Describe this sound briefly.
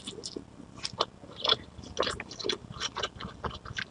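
A person chewing a mouthful of pizza, faint and close.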